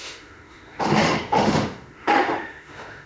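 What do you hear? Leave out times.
Kitchen clatter from things being picked up and set down on a stove-top counter: a series of irregular knocks and clanks.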